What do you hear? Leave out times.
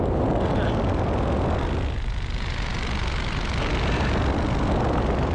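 Loud, steady wind rush buffeting a helmet camera's microphone during wingsuit flight and canopy descent.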